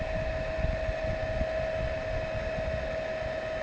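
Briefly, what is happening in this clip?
Electric heat gun switched on.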